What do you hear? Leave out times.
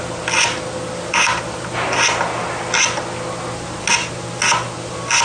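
Tiny knife chopping a carrot into small cubes on a miniature wooden cutting board.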